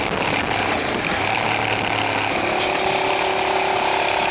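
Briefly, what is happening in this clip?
Motorcycle engine running under way, heard from the bike itself with wind rush, the recording harsh from a camera level set too high. The engine note climbs slowly for long stretches.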